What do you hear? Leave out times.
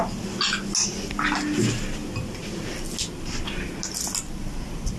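Hands kneading wet, homemade salt-dough play dough made sticky with spinach juice in a glass bowl.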